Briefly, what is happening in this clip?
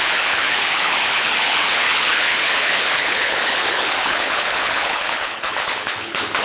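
A long string of firecrackers going off in one dense, rapid crackle of bangs.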